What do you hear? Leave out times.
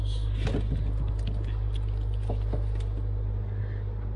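Steady low drone of a boat's diesel engine running.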